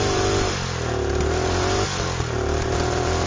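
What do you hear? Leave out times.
A Predator single-cylinder four-stroke small engine runs steadily with its head bolted on without a head gasket, on a carburetor with a bigger jet that is still not exactly right.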